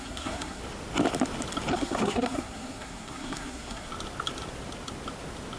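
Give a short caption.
Loud, harsh action-camera audio of a mountain bike riding over a bumpy stone-slab path.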